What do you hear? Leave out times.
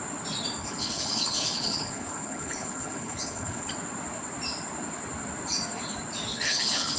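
Pet cockatiel giving short scattered chirps and squawks.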